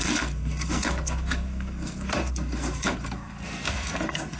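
Handling the plastic body of a new Epson L3210 printer while its blue packing pieces are pulled off: a few short plastic clicks and knocks, the sharpest about two seconds in, over a steady low hum.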